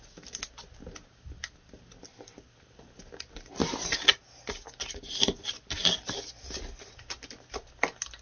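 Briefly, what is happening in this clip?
A sheet of origami colour paper being folded and creased by hand: irregular crinkling and rustling with many small scattered clicks.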